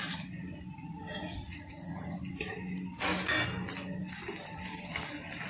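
Vegetable filling sizzling steadily in a frying pan, a faint high hiss. About three seconds in there are two sharp knocks a quarter second apart, a utensil against the pan.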